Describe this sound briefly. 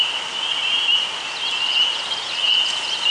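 A dense chorus of frogs making a continuous, high-pitched shrilling that pulses at one pitch, with a few faster, higher trills over it now and then.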